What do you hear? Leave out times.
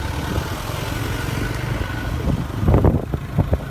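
Motorcycle engine running steadily while riding, with road noise.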